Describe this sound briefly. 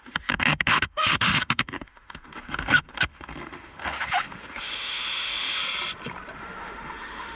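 Scuba diver breathing through a regulator underwater.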